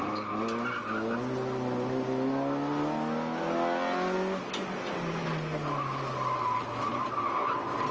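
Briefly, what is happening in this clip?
Rally car's engine heard from inside the cabin, its revs climbing and dropping again and again through the gear changes, with the tyres squealing through corners several times.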